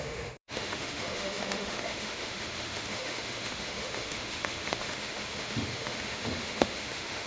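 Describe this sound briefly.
Heavy rain falling on floodwater and leaves.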